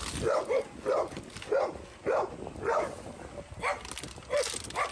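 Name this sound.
dog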